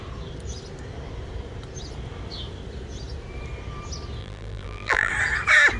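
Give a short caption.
Small birds chirping faintly on and off.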